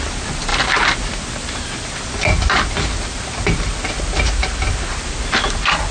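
Scattered sharp clicks and small knocks, about eight in all and unevenly spaced, from camp-stove gear being handled while the stove is being tried. No hiss of gas is heard: the cold, half-empty isobutane-propane canister is giving out no gas.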